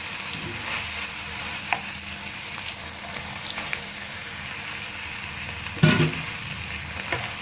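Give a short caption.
Onions and bell peppers sizzling in sauce in a nonstick frying pan, stirred with a spatula that scrapes and knocks against the pan now and then.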